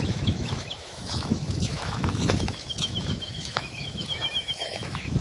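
Footsteps crunching and rustling over dry reed debris, twigs and litter, with irregular soft thumps and clicks. About halfway through, a bird gives a high trill of rapid, evenly repeated notes lasting about two seconds.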